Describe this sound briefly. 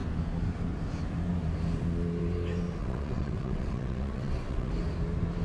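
Wind rushing over a handlebar-mounted camera's microphone while a road bike rides along a street, with car traffic alongside.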